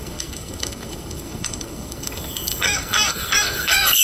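A crow cawing four times in quick succession near the end, over the faint crackle of a wood fire.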